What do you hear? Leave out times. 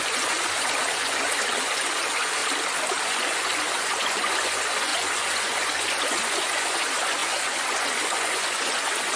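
Water running steadily along a small drainage ditch, a continuous even rushing.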